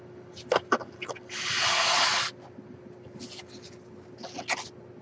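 Handling noises at a desk: a few light clicks and taps, then a rushing hiss about a second long around two seconds in, then more faint taps.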